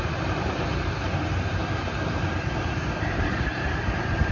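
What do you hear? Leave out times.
Homemade used-oil burner running: its electric blower and swirling flame make a steady rushing noise with no change in pace.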